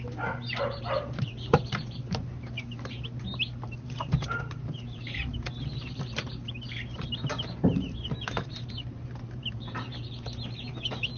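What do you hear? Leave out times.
Young broiler chicks peeping, many short high cheeps overlapping, with now and then a louder run of calls from a chick close by. A steady low hum lies underneath.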